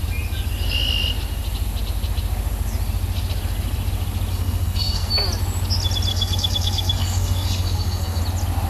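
Birds calling in the open marsh: scattered short chirps, then a rapid repeated trill from about six seconds in, over a steady low rumble.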